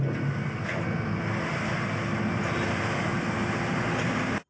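Dump truck's diesel engine running steadily while its hydraulic tipper raises the bed and the load of soil slides out. The sound cuts off suddenly near the end.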